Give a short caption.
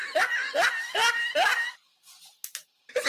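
Laughter.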